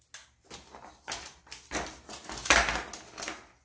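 Metal springform cake pan being unclipped and its side ring lifted off: a run of light clicks and knocks. The loudest clatter, with a dull thump, comes about three quarters of the way in.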